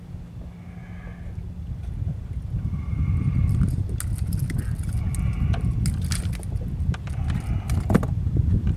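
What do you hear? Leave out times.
Wind rumble and water lapping around a bass boat while a bass is reeled in and lifted aboard, with scattered clicks and knocks from the reel and from handling the fish.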